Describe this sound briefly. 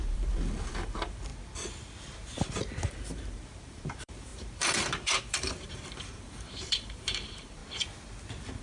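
Metal tweezers clicking and scraping against a TV backlight LED strip while prying off a defective SMD LED: scattered sharp clicks.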